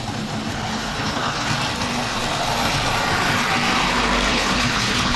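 A model railway train runs along the track toward the camera. Its wheels on the rails make a steady rolling rattle that grows louder over the last couple of seconds as it comes close.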